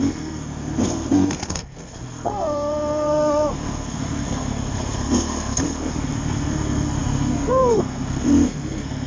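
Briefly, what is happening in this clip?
Dirt bike engine under way on a rough trail, its pitch rising and falling constantly with the throttle.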